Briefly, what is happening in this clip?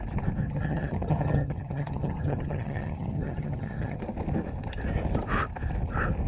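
Full-suspension mountain bike (a 2018 Canyon Torque CF9 Pro) riding fast down a rough trail: tyres rumbling over the ground and the bike rattling and clattering over rocks and roots.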